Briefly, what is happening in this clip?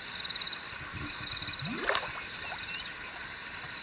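A chorus of frogs calling from the reedy water's edge.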